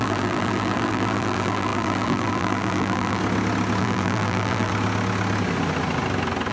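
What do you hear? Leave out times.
Fordson tractor engine idling steadily.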